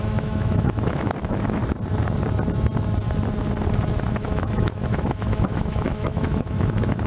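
Quadcopter drone's electric motors and propellers running steadily, picked up by the camera on the drone itself, with wind buffeting the microphone.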